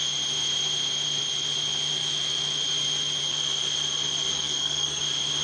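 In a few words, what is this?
milling machine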